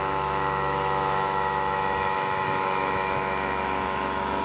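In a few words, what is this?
paramotor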